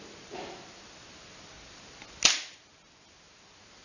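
Hands handling a fly in a tying vise make soft rustles, then a single sharp snap about two and a half seconds in that dies away quickly.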